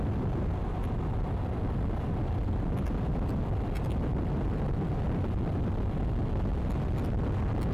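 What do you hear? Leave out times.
Steady wind noise on the microphone of a motorcycle cruising at road speed, with the bike's engine running underneath.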